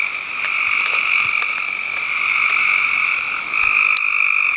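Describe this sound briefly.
A dense chorus of frogs calling at night.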